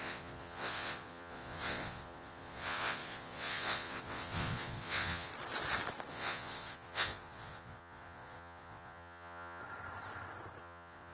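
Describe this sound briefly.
Footsteps crunching through dry leaf litter and twigs.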